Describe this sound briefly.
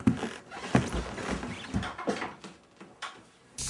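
Irregular knocks, thumps and footsteps of someone moving about a small room, over a faint steady hum.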